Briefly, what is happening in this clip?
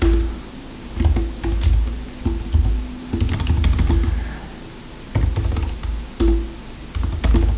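Typing on a computer keyboard: irregular bursts of keystrokes with short pauses between them, some strokes carrying a dull low thud.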